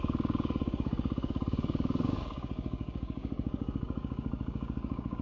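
Yamaha WR250R's 250 cc single-cylinder four-stroke engine running at low speed as the bike is ridden slowly to park, with an even chug of exhaust pulses. It is a little louder for the first two seconds or so, then eases back toward idle.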